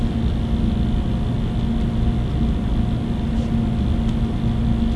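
Steady background room tone: a low rumble and hiss with a constant electrical-sounding hum, unbroken throughout, with a couple of faint ticks near the end.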